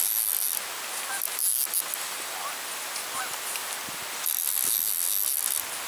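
Fishing reel being cranked in short spurts, a faint high whirring hiss that comes and goes in bursts of about a second, while the rod bends under a hooked fish's pull.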